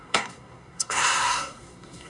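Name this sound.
breathing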